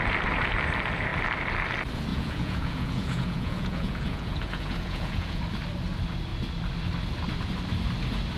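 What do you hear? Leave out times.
Wind rushing over the microphone, with tyre and engine noise, from a car driving slowly along a narrow dirt mountain road. The noise changes tone abruptly several times.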